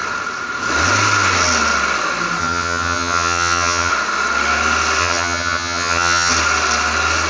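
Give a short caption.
Formula RP1 single-seater race car engine idling.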